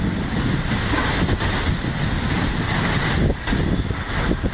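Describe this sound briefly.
Fireworks barrage heard from a distance: a continuous rumble of many overlapping bursts and bangs.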